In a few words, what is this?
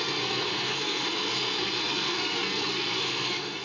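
radio static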